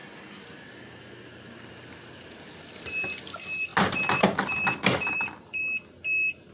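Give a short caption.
Panda PAN6360W portable washing machine pumping water out through its drain hose into a sink, a steady rush with a low hum.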